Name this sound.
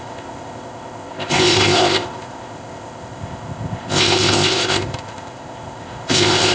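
arc welder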